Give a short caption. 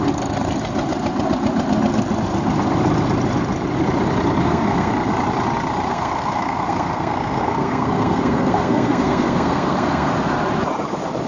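Farm tractors' diesel engines running as a line of tractors drives past. The sound changes abruptly a couple of times.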